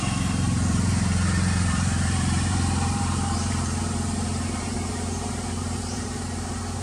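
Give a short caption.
A motor vehicle's engine passing by.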